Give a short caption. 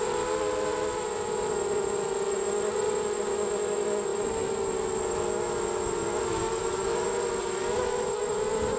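ZMR250 mini quadcopter's brushless motors and propellers whining in flight as heard from the onboard camera.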